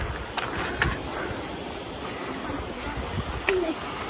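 A steady, high-pitched chorus of insects, with a few scuffs of footsteps on dry, sandy rock.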